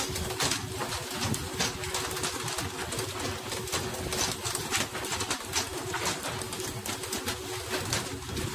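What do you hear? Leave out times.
Pole-and-line tuna boat at work: a steady hiss of water spray with a constant low mechanical hum under it, and many sharp clicks and knocks as tuna are hauled aboard and land on the deck.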